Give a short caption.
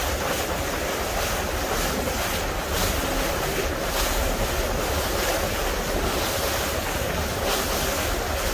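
Wind buffeting the microphone and sea water rushing past a moving boat, with a faint steady hum from the boat.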